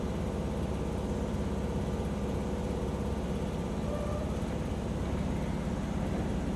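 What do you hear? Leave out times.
Kobe Municipal Subway 3000 and 1000 series trains standing at the platform, their onboard electrical equipment humming steadily with several steady tones over a low rumble.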